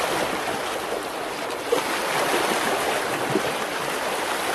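Steady rushing water, with a brief tick about two seconds in, cutting off suddenly near the end.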